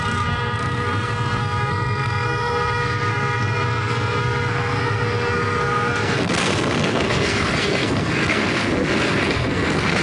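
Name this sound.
passing train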